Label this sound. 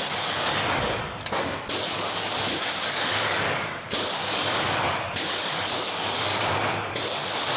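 pistol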